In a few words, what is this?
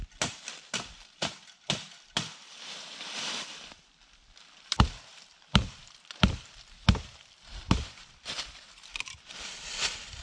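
wood chopping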